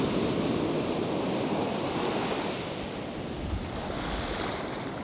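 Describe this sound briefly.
Ocean surf breaking and washing up a sandy beach in a steady rush.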